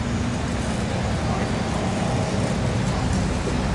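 Steady low rumble of distant road traffic in an outdoor city ambience, with no single event standing out.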